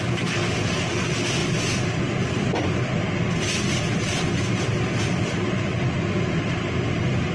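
Steady mechanical hum throughout, with a clear plastic bag being handled and rustling now and then, and one short sharp click about two and a half seconds in.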